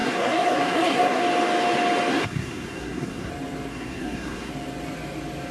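Steady rushing blower noise with a constant whine, which drops suddenly to a quieter, lower rush about two seconds in.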